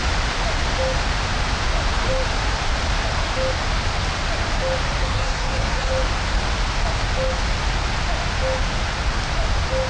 14:24 Berlin, Wuhletal - wetland / forest ambience
Deutschland, 12 June 2021, ~14:00